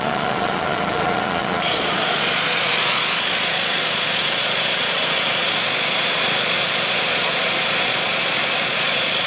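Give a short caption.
Handheld angle grinder cutting through a metal bracket.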